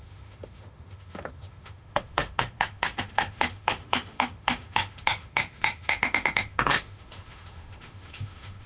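A hammer tapping a mitred wooden corner joint together to seat it: one knock, then a quick, even run of sharp knocks on the wood, about five a second, coming closer together near the end and finishing with one harder blow.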